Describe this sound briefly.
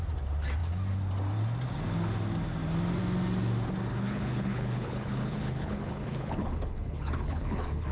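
Off-road pre-runner race truck's engine revving up and falling back over and over as it is driven hard through a rocky wash, with a constant rumble of tyres and chassis over rocks and gravel.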